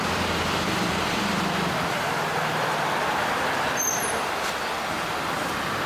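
Steady hum of road traffic, with a short high chirp about four seconds in.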